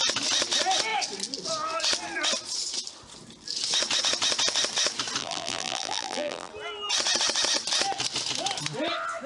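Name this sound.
airsoft gun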